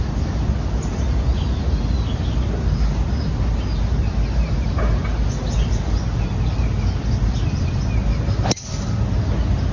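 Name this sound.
golf club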